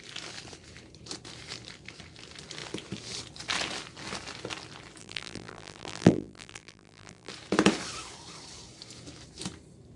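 Plastic tarp crinkling and rustling as paracord is wrapped and pulled tight around a rolled bedroll, with a few louder handling noises, the sharpest about six seconds in.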